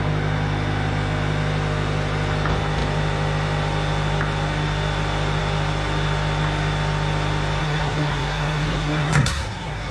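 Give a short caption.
Pneumatic nailer firing into tongue-and-groove pine ceiling boards.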